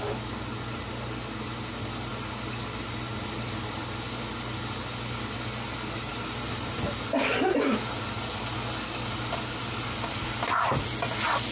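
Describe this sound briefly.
Steak strips sizzling in hot oil in a frying pan, a steady hiss that slowly grows louder.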